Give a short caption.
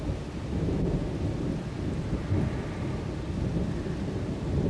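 Distant thunder rumbling low and rolling on, swelling and fading several times, over heavy rain falling during a convective storm.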